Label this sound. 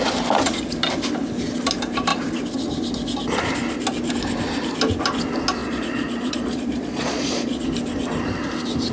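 hand tools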